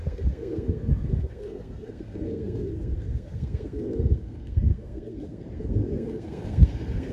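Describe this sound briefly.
A flock of pigeons cooing, many short low coos overlapping one after another, with wind gusting on the microphone.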